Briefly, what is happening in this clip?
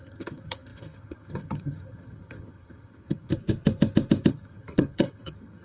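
Hammer blows on a wooden cabinet frame.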